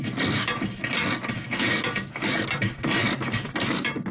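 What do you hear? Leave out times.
Socket ratchet wrench clicking rapidly in repeated strokes, undoing the bolts of a van's front seat base so the seat can be removed.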